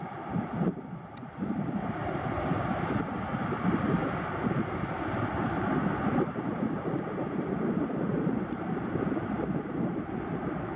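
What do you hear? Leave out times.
Twin CFM56-7B jet engines of a Boeing 737-800 roaring as the airliner rolls out on the runway just after touchdown.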